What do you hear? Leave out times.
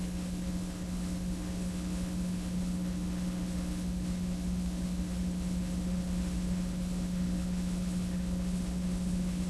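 Steady electrical mains hum on a blank stretch of videotape: a low buzz with several fainter steady tones above it, over faint tape hiss.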